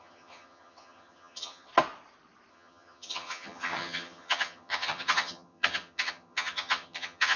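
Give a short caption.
Typing on a standard PC keyboard.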